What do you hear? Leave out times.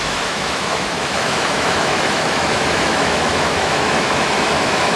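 Ocean surf breaking and washing up a sandy beach.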